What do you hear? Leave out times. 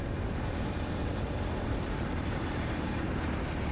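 Dirt bike engine running under way with a steady rush of wind noise on the microphone; the engine pitch climbs several times as the bike accelerates.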